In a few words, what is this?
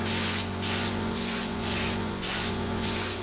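paint sprayer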